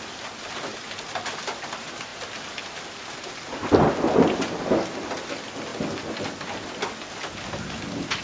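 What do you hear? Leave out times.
Thunderstorm with heavy rain and hail falling steadily, many sharp ticks of hailstones striking.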